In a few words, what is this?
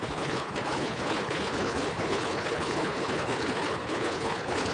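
fireworks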